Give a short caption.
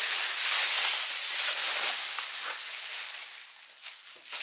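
Bubble wrap crinkling and rustling loudly as it is pulled off a saucepan.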